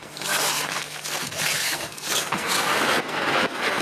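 Nylon tent fabric rustling and being handled as a tent is pitched, with the rasp of a zip; a run of irregular, hissy strokes that grows loud about half a second in.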